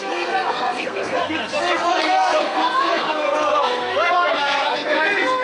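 A crowd of fight spectators shouting and talking over one another, many voices overlapping without a break.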